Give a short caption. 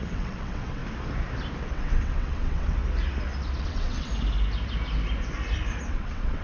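Outdoor ambience: a steady low rumble.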